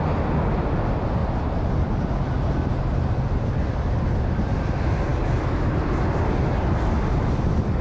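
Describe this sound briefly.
Car driving along a city road: steady tyre and engine noise with a low rumble.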